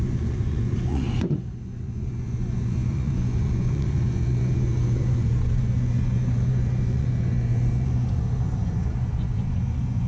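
A steady, low mechanical hum over a rumble, like a running machine, with one sharp click about a second in.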